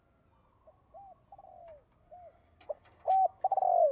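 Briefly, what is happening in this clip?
Spotted dove cooing: four phrases of repeated falling coos, each opening with a few softer notes and building to louder rolling coos.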